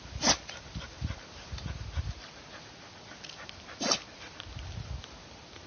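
A dog close to the microphone giving two short, sharp puffs of breath about three and a half seconds apart, over low rustling and brushing of tall grass.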